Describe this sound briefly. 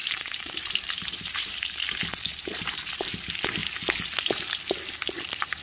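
Diced pork belly frying in its own rendered fat in a wok: a steady sizzle with frequent pops and crackles of spitting fat, as the fat is being cooked out of the pork. A wooden spatula stirs and scrapes the pieces around the pan.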